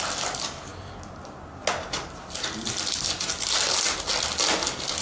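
Cellophane wrapper crinkling and rustling in irregular bursts as a trading-card box is unwrapped and the cards slid out. A sharp click comes about two seconds in.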